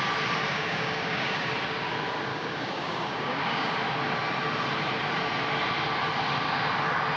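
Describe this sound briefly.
Airbus A319-111 jet airliner with its two CFM56 turbofan engines running steadily as it taxis onto the runway for departure: an even engine rush with a faint steady whine.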